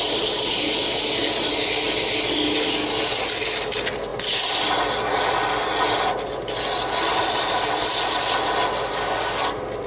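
Sandpaper held by hand against a maple burl bottle stopper spinning on a lathe: a steady hiss that breaks off briefly twice when the paper lifts from the wood, with the lathe running underneath.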